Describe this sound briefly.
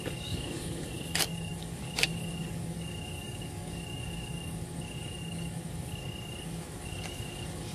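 Crickets chirping faintly.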